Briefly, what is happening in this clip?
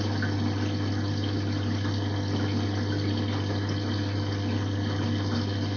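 Beko WTK104121W front-loading washing machine taking in water for the rinse: water running into the drum over a steady low hum.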